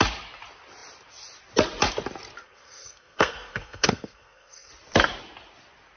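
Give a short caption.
Two men splitting firewood rounds with axes.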